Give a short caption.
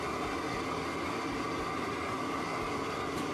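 Commercial gas wok burner running at full flame: a loud, steady rushing noise, with a few faint clicks over it.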